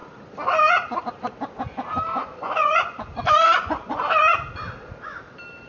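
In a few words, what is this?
chicken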